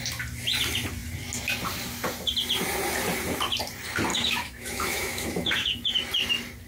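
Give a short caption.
Muscovy ducklings paddling and dabbling in shallow water in a tub: faint splashing and water movement.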